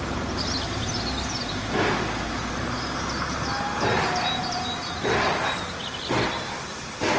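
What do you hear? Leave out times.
GWR Manor class steam locomotive 7820 Dinmore Manor starting away from a stand.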